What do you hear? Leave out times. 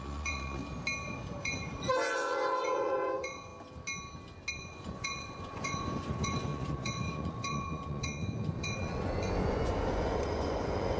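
Two IORY diesel locomotives running light with a steady low engine rumble, sounding three horn blasts.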